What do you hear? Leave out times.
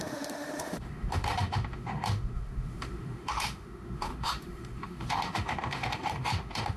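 Light clicks and taps of small screws, a hex key and 3D-printed plastic bed pulls being handled and fastened against an aluminium 3D-printer bed, over a faint steady background hum.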